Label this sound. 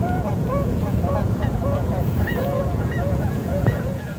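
goose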